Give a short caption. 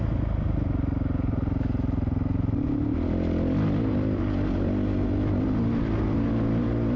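Single-cylinder Honda dual-sport motorcycle engine heard from on board, pulling along a dirt trail with the revs rising and falling with the throttle.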